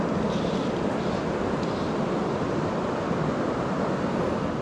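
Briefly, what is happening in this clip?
Steady rush of a clear, stony river flowing over rocks, even and unbroken.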